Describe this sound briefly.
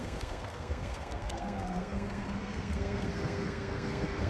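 A 6S electric RC speedboat running fast on choppy water, its motor a thin whine that wavers in pitch, under heavy wind buffeting the microphone.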